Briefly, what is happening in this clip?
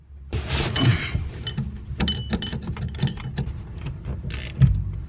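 Hand work on the top mount of a car's rear shock absorber: scattered knocks, clinks and rattles of metal tools and parts, with a few longer bursts of rustling.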